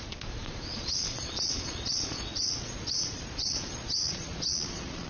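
A wild songbird singing a run of about eight repeated high two-part notes, roughly two a second, starting about half a second in and stopping near the end.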